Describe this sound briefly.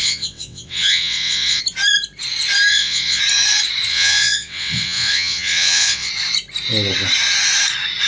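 Cockatiel chick giving its food-begging call while being syringe-fed hand-feeding formula: a continuous high, raspy chatter broken by quick chirps.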